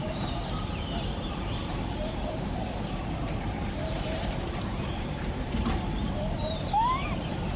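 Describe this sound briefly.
Outdoor ambience: a steady hiss with many faint chirps and a few short calls that sweep upward in pitch.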